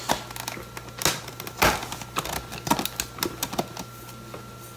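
Plastic blender jar and lid knocking and clicking as the lid is pressed on and the jar, full of Hot Cheetos, is seated on the blender base. There are about six separate clicks, the loudest about two seconds in.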